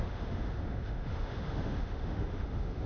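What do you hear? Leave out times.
Steady wind rush over a helmet-mounted microphone, mixed with the running of a small dual-sport motorcycle's engine at cruising speed.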